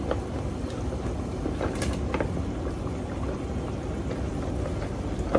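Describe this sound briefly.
Steady low rumble of a simmering pot on a gas stove, with a few light clicks and knocks as a spoon scrapes cubed potatoes and chilies off a tray into the pot.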